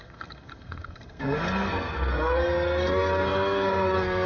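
Snowmobile engine revving up sharply about one and a half seconds in after a quieter start, then held at high revs as the sled plows through deep powder snow.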